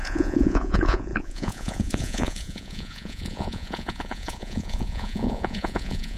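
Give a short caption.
Underwater sound.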